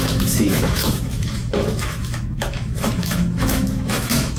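A small cardboard box being opened by hand: flaps pulled open and cardboard rustling and scraping, with a few short sharp knocks, the loudest near the end.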